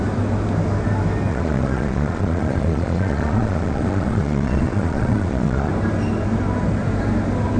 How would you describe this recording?
one minute for this corner: Tkalski prehod